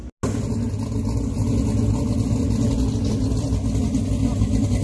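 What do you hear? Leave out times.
High-powered drag race car engines idling loudly at the starting line.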